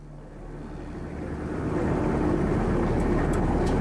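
Diesel locomotive hauling freight wagons, a low engine rumble and hum growing steadily louder, with a few sharp clacks of wheels on the rails in the last second.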